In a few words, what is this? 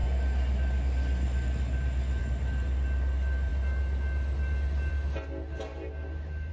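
freight train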